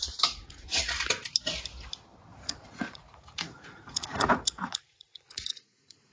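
Footsteps crunching and scuffing over debris and grit on a concrete floor, irregular and faint, pausing briefly near the end.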